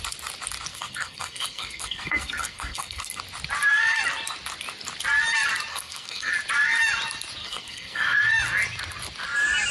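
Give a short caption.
Honking, duck-like bird calls.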